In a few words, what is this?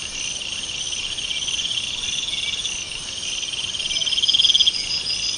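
insects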